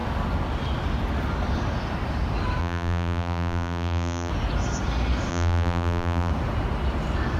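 Steady city background noise, a low rumble with a hiss over it, with a few faint short high chirps around the middle.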